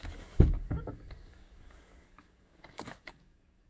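VW Golf Mk7 front door being opened from inside: one heavy clunk of the latch about half a second in, then lighter knocks and, about three seconds in, a few sharp clicks.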